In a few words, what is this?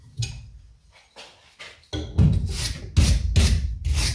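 wire brush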